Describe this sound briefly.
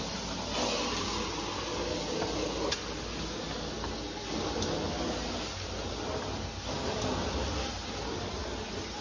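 Hot water extraction carpet-cleaning wand being worked across carpet: a continuous rushing suction hiss as water and air are pulled up through the vacuum hose, swelling and easing with the strokes.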